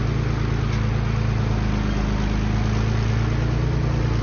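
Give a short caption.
Komatsu D31P bulldozer's diesel engine running under load.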